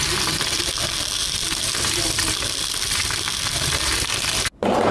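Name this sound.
frying food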